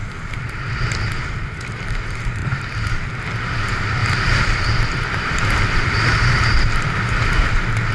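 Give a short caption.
Skis sliding and scraping over packed snow on a fast downhill run, a steady hiss with wind rumbling on the microphone.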